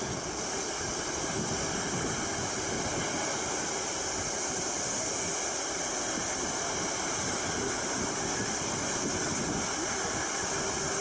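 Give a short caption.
Airbus A380-861's four Engine Alliance GP7270 turbofans running at low taxi power: a steady jet hum and hiss with a faint low tone.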